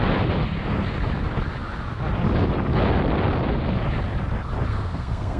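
Wind buffeting the microphone of a skier moving fast downhill, a loud, steady rush with a heavy low rumble, mixed with the skis sliding over the snow.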